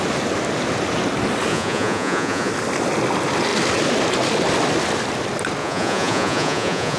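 Ocean swell washing over and around a rock shelf, a steady wash that surges up to a louder rush about four seconds in and then eases. A single brief click sounds near the end.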